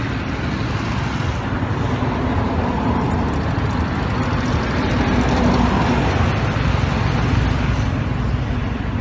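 Low rumble of motor traffic, swelling to its loudest about five and a half seconds in and then easing off.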